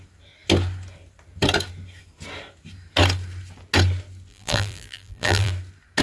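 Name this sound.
knocking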